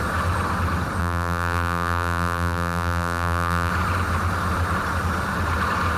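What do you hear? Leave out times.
Heavy drilling rig running steadily, a constant loud engine drone with no change in pitch.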